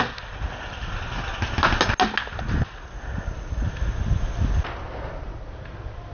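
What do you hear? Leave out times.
Paintball markers firing in scattered clusters of two or three quick shots.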